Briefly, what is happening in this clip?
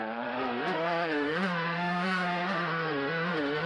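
Motocross dirt bike engine revving hard, its pitch rising and falling with throttle and gear changes.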